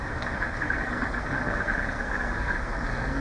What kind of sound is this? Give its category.
Soundscapes > Nature